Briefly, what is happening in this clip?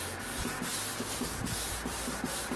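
A cloth rubbed briskly back and forth over a wooden board, working carnauba wax into the wood: a rhythmic scrubbing hiss of quick, even strokes.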